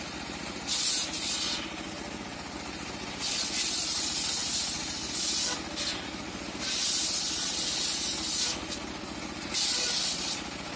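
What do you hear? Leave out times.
Homemade bench circular sawmill ripping trembesi (rain tree) logs into boards.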